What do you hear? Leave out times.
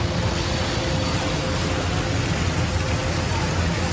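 Steady street ambience: a continuous wash of crowd chatter and traffic noise with no single sound standing out.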